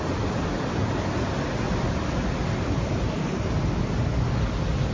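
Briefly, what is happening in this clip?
Il-76 transport aircraft in flight: a steady, loud, even rush of jet engine and airflow noise.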